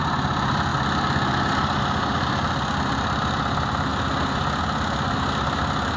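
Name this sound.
lawn mower engine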